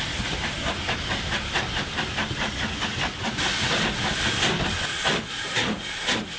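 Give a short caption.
Steam locomotive working a train away from a station, heard from a carriage close behind: a loud steady hiss of steam with a fast run of exhaust beats.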